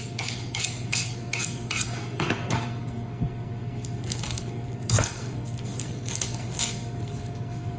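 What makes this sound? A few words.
kitchen knife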